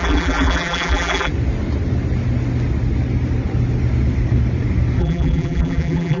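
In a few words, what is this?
vehicle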